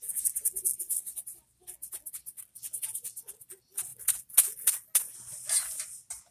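Scratchy rustling and quick clicking of a phone being handled and moved over clothes and bedding close to the microphone, with a louder rustle near the end.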